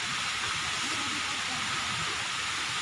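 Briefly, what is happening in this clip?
A steady, even hiss.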